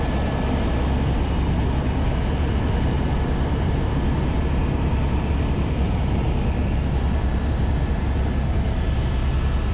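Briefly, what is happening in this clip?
Helicopter in flight heard from inside the cabin: a loud, steady, fast-pulsing low rumble with a thin steady whine on top.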